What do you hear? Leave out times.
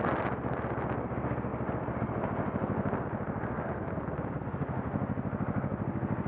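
Motorcycle engine running under way, with wind rush over the bike-mounted microphone. The engine note falls as the bike slows.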